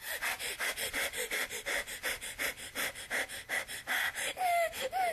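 A person panting rapidly and frantically in panic, several quick breaths a second, with a few high-pitched squeaky whimpers near the end.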